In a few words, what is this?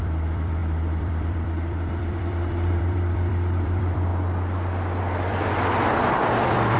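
car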